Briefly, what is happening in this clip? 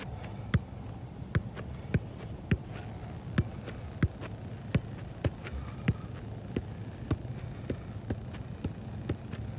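Soccer ball being juggled.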